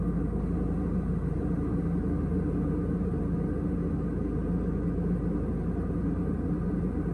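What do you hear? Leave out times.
Cabin noise of an Airbus A320 in flight on descent: a steady low drone of engines and airflow with an even hum, no changes.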